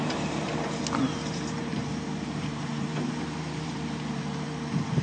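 Komatsu PC200 excavator's diesel engine and hydraulics running with a steady drone while its drum screening bucket turns and sifts soil. There is a sharp click about a second in and a few brief low rumbles near the end.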